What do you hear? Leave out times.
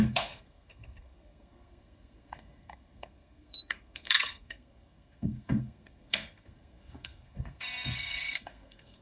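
A Canon PowerShot A640 compact camera being handled.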